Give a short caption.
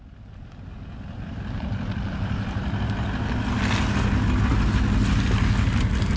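Toyota LandCruiser 200 Series 4WD driving past on a dirt bush track. Its engine note grows louder as it approaches, with tyres crackling over the dirt and sticks.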